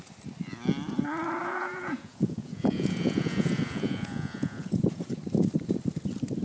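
Cattle mooing: two drawn-out moos, the first starting about half a second in and the second about two and a half seconds in, over irregular low thuds.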